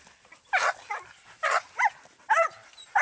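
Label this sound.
dog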